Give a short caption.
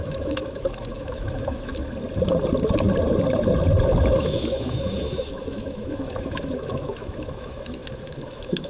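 A scuba diver breathing through a regulator underwater.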